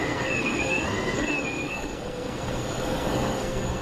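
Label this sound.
jet bridge alarm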